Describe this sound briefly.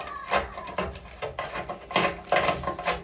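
Metal clicking, scraping and rattling as a screwdriver works the screws of an old exhaust fan's rusted motor bracket and the motor and blower wheel are worked loose from the sheet-metal housing.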